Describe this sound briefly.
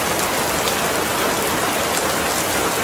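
Steady rain falling: an even hiss of many small drop hits that keeps the same level throughout.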